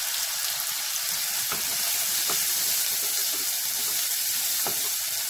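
Chopped onion and turmeric sizzling steadily in hot oil in a nonstick pan, with a wooden spatula scraping through it a few times as it is stirred.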